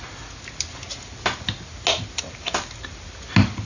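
Finger-pump spray bottle of super glue accelerator being worked over a glued plastic miniature arm: a few short, sharp clicks spread over a couple of seconds, the loudest near the end.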